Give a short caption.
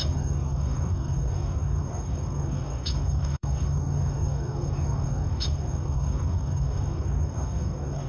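Steady high insect trill over a low steady hum.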